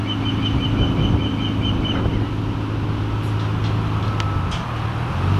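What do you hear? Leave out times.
Nissan Skyline R33 GT-R's RB26DETT twin-turbo straight-six with an aftermarket exhaust, idling fairly quietly as the car rolls backward down the hauler's ramps.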